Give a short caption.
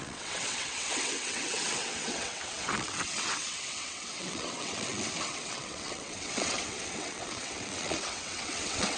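Wind buffeting the microphone over the rush and splash of sea water along the hull of a moving boat at sea, surging unevenly.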